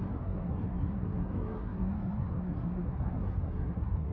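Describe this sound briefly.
Steady rumble of freeway traffic passing on the elevated ramps overhead.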